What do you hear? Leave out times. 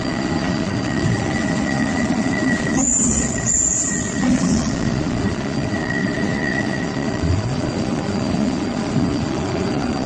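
Plastic injection moulding machine running with a steady hum of fixed tones.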